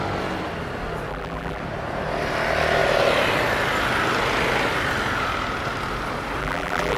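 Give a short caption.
City street traffic: motor vehicles running and passing.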